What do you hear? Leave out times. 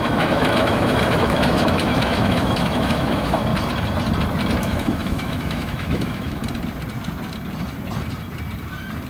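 Narrow-gauge steam train, with Hunslet 0-4-2 saddle tank Trangkil No.4 hauling wooden coaches.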